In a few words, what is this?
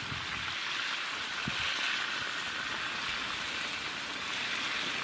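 frying food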